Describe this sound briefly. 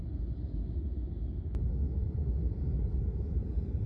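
A single propane burner firing into a kiln chamber.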